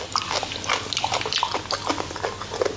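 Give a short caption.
A person chewing a mouthful of rice with spicy hot-pot broth, close to the microphone: wet, irregular mouth clicks and soft chewing.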